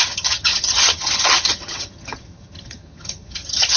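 Glossy trading cards slid and flicked through by hand in short rustling swishes, the loudest about one and a half seconds in.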